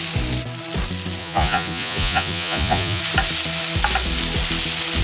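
Vegetables and scrambled egg sizzling in a hot pan over high flame while a wooden spatula stirs them, with short knocks and scrapes of the spatula against the pan.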